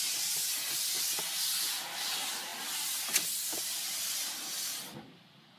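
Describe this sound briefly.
High-pressure water jets of an automatic car wash hissing against the car's body, heard from inside the cabin.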